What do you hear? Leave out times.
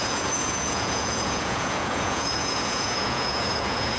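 A Chicago CTA Blue Line train rolls across a steel girder bridge over steady expressway traffic noise.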